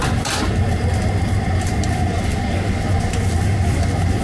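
A steady low machine hum under a wash of background noise, with two short clicks in the first half second.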